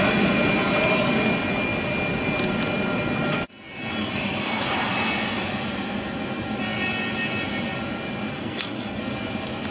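Freight train of double-stack container well cars rolling past a grade crossing, a steady rumble of wheels heard from inside a car. About three and a half seconds in it cuts off abruptly and a steadier, duller rumble follows, with one sharp click near the end.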